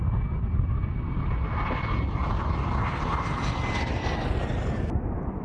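Jet engines of a formation of three fighter jets passing overhead: a steady roar with a thin whine that slowly falls in pitch, the roar growing brighter through the middle. About four and a half seconds in it cuts abruptly to a duller jet rumble.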